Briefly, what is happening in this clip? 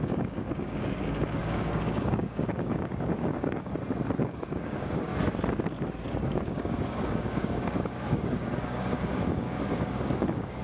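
Type 96 wheeled armoured personnel carrier's diesel engine running as the vehicle drives, heard from atop the hull. The engine note rises and falls with the throttle over a steady rumble of road noise.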